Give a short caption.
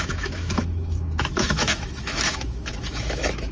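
Scraping, rustling and light knocks of a foam takeout clamshell and paper cup being handled, over a steady low hum of the car cabin.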